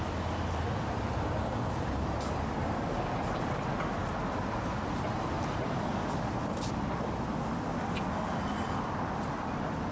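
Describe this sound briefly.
City street traffic: a steady hum of cars running.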